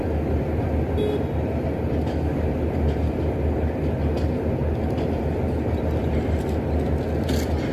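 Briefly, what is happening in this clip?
Passenger train coaches rolling slowly through a station, a steady low rumble of wheels on rail.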